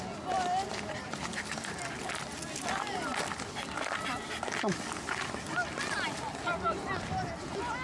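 Chatter and calls from people nearby, with no clear words, mixed with scattered clicks and knocks. One high call falls sharply in pitch about four and a half seconds in.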